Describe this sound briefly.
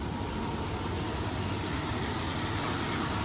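Malkit 997 combine harvester's diesel engine and machinery running steadily close by: a loud, even low rumble with a thin steady whine above it.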